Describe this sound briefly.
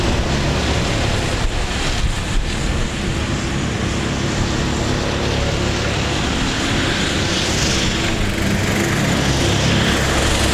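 Sodi rental race karts' small engines running on track, a steady engine drone that rises and falls in pitch as several karts pass close by.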